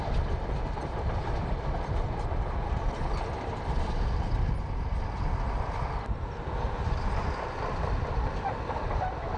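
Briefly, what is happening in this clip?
Komatsu crawler bulldozer working: its diesel engine runs steadily under load while the steel tracks clatter as the blade pushes and spreads dirt.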